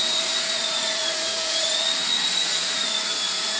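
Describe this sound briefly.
Miele S5210 canister vacuum cleaner running with its floor head moved over carpet, the motor's whine wavering slightly in pitch.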